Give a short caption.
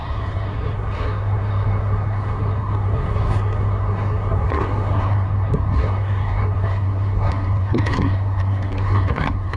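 Wooden beehive boxes and frames being handled: scattered knocks and scrapes of wood on wood.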